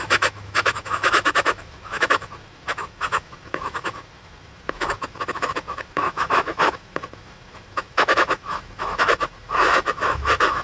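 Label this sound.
pencil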